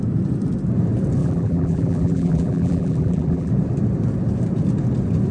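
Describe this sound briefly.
Airbus A330-200 cabin noise in cruise: a steady low drone of engines and airflow that does not change.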